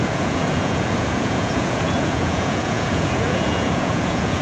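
Steady rushing of a flooded river in spate, fast brown water flowing hard.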